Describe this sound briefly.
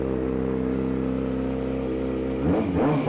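2012 Kawasaki ZX-6R's inline-four engine, fitted with a Two Brothers aftermarket exhaust, idling steadily.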